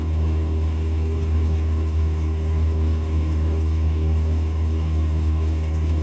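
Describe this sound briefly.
Outboard motor of a coaching launch running steadily at an even low pitch.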